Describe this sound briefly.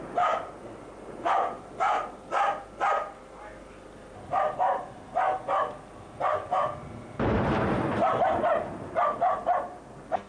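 A dog barking over and over in quick clusters, set off by artillery shelling.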